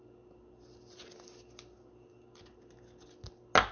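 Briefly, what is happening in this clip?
A trading card being slid into a plastic penny sleeve and a rigid top loader.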